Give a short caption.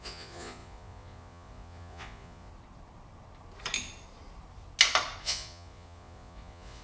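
Light metallic clicks and knocks of an adjustable wrench working the collet nut on an Aciera F1 milling machine's spindle.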